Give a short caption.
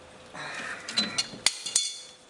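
Hand tools clinking against metal as the steering clevis bolt is snugged up with a wrench: scattered clicks and knocks.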